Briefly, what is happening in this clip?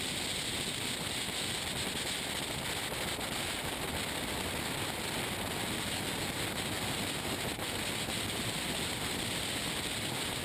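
Race car running at speed on a circuit, heard from a camera on its front bonnet: steady wind rushing over the microphone, with the engine running underneath.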